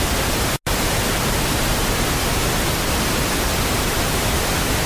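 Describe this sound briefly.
Pink-noise speaker test signal: a steady, even hiss across all pitches.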